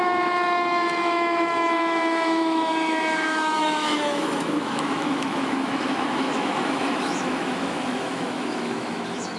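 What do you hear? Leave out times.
Federal Q2B mechanical siren on a fire engine, wailing in a long, slow downward glide in pitch.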